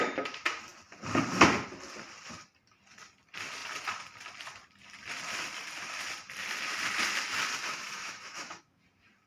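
Two sharp knocks about a second and a half apart, then clear plastic packaging crinkling and rustling for about five seconds as a vacuum cleaner's floor nozzle is unwrapped from its bag, stopping abruptly.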